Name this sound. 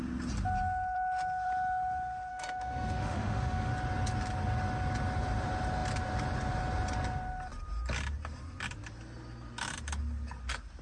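car engine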